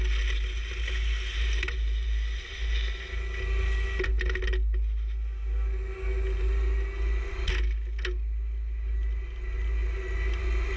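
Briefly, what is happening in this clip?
John Deere 1026R sub-compact tractor's three-cylinder diesel running steadily with a constant whine, while its steel snow pusher scrapes and crunches through snow.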